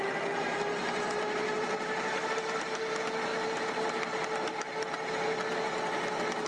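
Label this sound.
miniature locomotive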